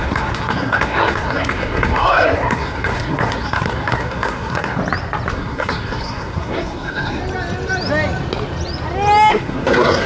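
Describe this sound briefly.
Cricket players on the field shouting and calling out loudly as the batsmen run.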